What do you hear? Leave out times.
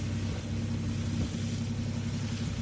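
Hailstones pelting the ground in a rapid patter of sharp hits.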